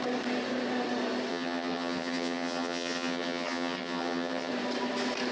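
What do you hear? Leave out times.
Multifunction vegetable slicing machine running with a steady motor hum while slicing carrots, with a few sharp clicks and taps as slices drop into a plastic crate.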